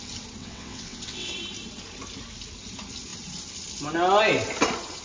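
Water running steadily from a tap into a sink. About three and a half seconds in comes one short, loud voiced call that sweeps up and then down in pitch.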